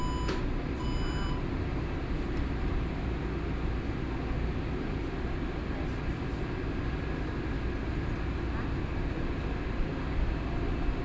from Songjiang Nanjing Station to Minquan West Road Station, Binaural recordings, Zoom H4n + Soundman OKM II